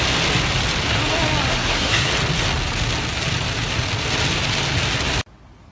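Heavy rain hitting a car's windshield and body, heard from inside the moving car over a low rumble of road and engine noise. It cuts off abruptly about five seconds in.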